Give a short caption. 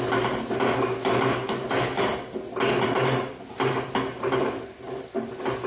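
A wooden spatula stirring thick gravy in a stainless steel kadai, scraping and knocking against the pan in an irregular run of clacks, over a steady low hum.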